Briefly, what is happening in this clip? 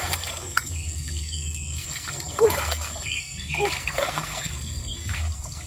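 Shallow swamp water trickling and splashing now and then as someone works in it, over a steady low rumble.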